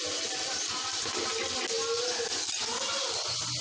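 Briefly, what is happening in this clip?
Cooking oil sizzling steadily on a paratha on a hot tawa, with a few sharper crackles.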